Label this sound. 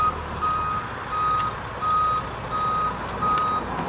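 dump truck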